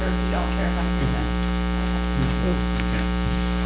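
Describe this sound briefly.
Steady electrical mains hum through the recording.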